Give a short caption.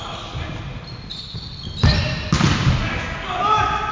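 Indoor volleyball play in a large sports hall: sharp ball hits and players' shouts ring around the room.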